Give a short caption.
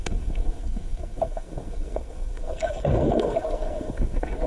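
Muffled underwater sound through a camera's waterproof housing: a steady low rumble of moving water.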